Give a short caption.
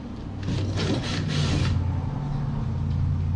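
Cordless drill-driver backing bolts out of the metal threaded inserts behind a plastic boat's transom plate. The motor runs with a steady hum.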